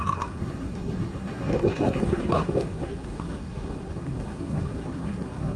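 Moccamaster drip coffee maker heating its water: faint gurgling and bubbling, with a short burst of gurgles about two seconds in, as the brew cycle gets going.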